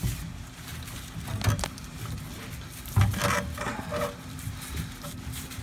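Irregular knocks, scrapes and rubbing as a vacuum brake booster's steel shell is worked loose by hand and slid out past hoses and wiring, with a cluster of knocks about halfway through.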